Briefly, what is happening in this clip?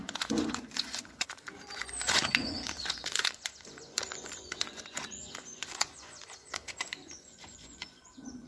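A dark chocolate bar's wrapper crinkling and rustling as it is peeled open, with sharp snaps as the bar is broken and pieces are set down in a ceramic bowl.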